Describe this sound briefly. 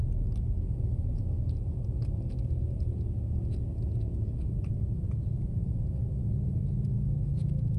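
Kitten crunching dry cat kibble, small irregular clicks, over a steady low rumble of background traffic.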